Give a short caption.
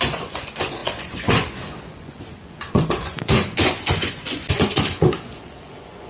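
Crow bathing in a plastic basin of water, beating its wings in the water to throw it about.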